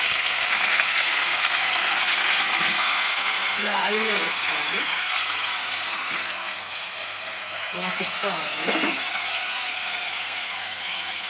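Cut brinjal pieces dropped into hot tempering oil in an aluminium pot and sizzling, loudest at first and slowly dying down.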